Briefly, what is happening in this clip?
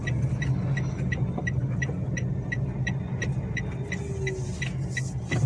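Steady low hum of a car running.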